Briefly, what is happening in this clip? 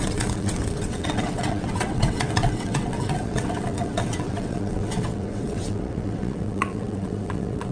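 Wire whisk mixing cocoa crepe batter in a glass bowl.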